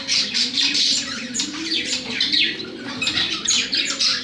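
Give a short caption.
Bengalese finches (society finches) in a cage chirping and chattering.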